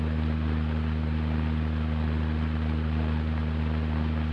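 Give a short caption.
Electric desk fan starting up and running.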